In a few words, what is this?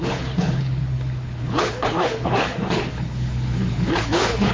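car engine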